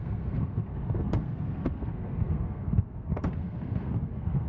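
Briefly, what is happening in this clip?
Fireworks display.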